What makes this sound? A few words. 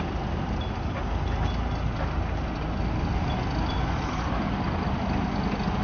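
truck, forklift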